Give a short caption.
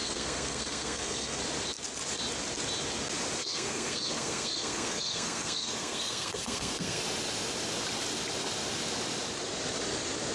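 Steady rush of flowing river water.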